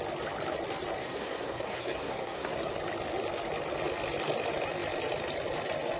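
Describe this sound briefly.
Water pouring and splashing steadily down a small homemade tabletop waterfall fountain.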